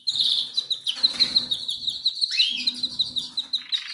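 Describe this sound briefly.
Canaries calling.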